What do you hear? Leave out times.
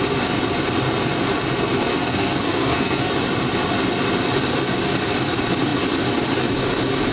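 Two homemade propane forge burners built from pipe fittings with MIG-tip gas jets, both lit and burning steadily with an even rushing noise that holds at one level throughout.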